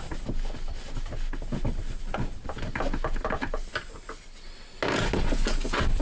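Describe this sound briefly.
Irregular clicks, scrapes and knocks of hands and a screwdriver working on the wooden cabinet of a Tivoli Audio Model One radio.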